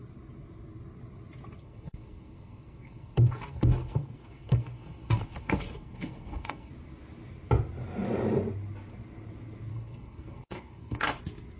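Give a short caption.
Kitchen handling sounds as a thick chili-paste seasoning is made: a wooden spoon knocks and scrapes against a ceramic bowl, and bottles and jars clink and are set down on the counter.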